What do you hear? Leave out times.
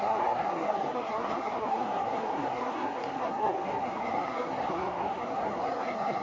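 E259-series Narita Express electric train passing close by.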